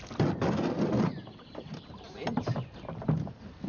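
Oars of a small wooden rowboat dipping and splashing in the water as the boat is rowed, in irregular strokes.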